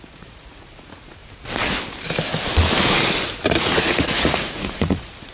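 Boots crunching and shifting on packed snow, with rustling of clothing, starting about one and a half seconds in and lasting three to four seconds, with a few sharper knocks near the end.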